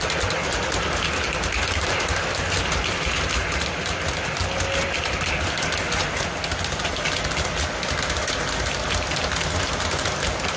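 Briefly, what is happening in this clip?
O gauge three-rail model freight train rolling past, a long string of hopper cars with their wheels clicking rapidly over the rail joints above a steady low rumble.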